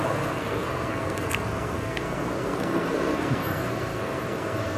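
Steady background noise of traffic and room hum, with a faint constant tone and a few light clicks.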